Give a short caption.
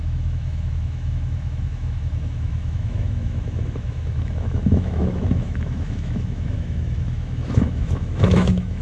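Range Rover Sport engine running at a slow, steady crawl in low range, rock-crawl mode, as the SUV creeps over a rocky trail: a deep, even drone.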